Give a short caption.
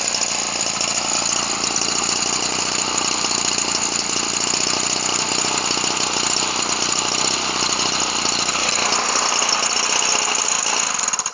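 Homelite 30cc two-stroke engine turning a model-aircraft propeller.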